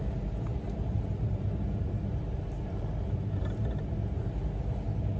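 A steady low rumble of background hum, with one sharp metal knock near the end as the hand injector is set against the aluminium bait mold.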